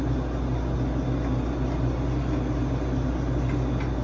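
Steady low mechanical hum with a faint hiss, the background of a kitchen with something running.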